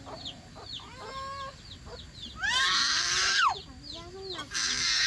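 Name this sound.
child crying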